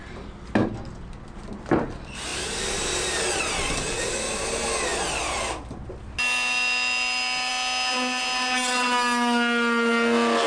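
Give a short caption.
Cordless drill driving self-drilling screws through plywood ribs into the van's steel frame, its motor speeding up and slowing, with two sharp knocks.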